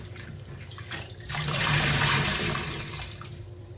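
A soaked foam sponge squeezed in a sink of sudsy rinse water: a few small squelches, then a rush of water pouring out of it that swells about one and a half seconds in and fades over the next two seconds.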